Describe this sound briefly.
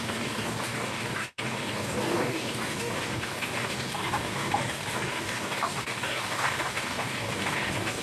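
Battered food frying in a pan of hot oil: a steady sizzle full of small crackles and pops, growing slightly louder as it goes.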